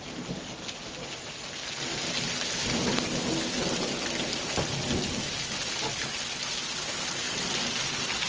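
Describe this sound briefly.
Heavy rain pouring down and splashing into puddles.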